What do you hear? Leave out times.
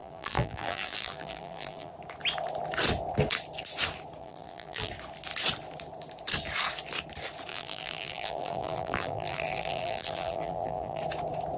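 Hands pressing, poking and squeezing glossy slime, making irregular sharp clicks and pops with soft squishing in between.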